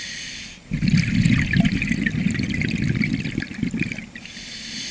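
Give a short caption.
Scuba diver breathing through a regulator underwater: a hiss from the demand valve on each inhalation alternates with a bubbling rumble of exhaled air, over several breath cycles.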